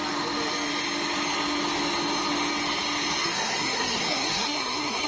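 Boeing 747-400's four jet engines running at high power on the takeoff roll: a steady, loud rush of engine noise with several whining tones held throughout.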